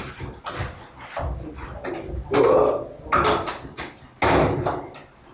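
A handful of knocks and clatters as a ski and tuning tools are handled on a workbench with ski vises, the loudest a sharp knock about four and a half seconds in.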